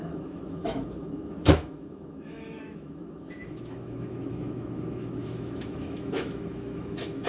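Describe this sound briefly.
Kitchen cupboard doors and drawers being opened and shut.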